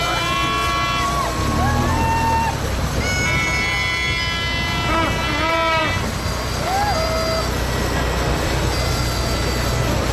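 Young people on the back of a slowly passing truck shouting and whooping in long, drawn-out calls, several at once, each call sliding down in pitch as it ends. The truck's engine runs low and steady underneath.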